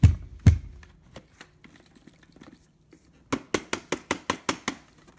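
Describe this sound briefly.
Vacuum cleaner dust bins being knocked and tapped to shake packed dust out onto carpet.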